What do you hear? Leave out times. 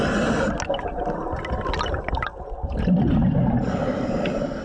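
Water gurgling and sloshing around a camera in the water.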